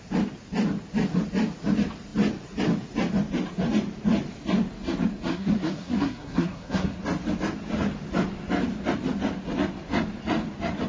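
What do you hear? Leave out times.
Two steam locomotives, an Ivatt 2MT tank engine and a Black Five, working hard together with a fast, regular chuffing from their exhausts.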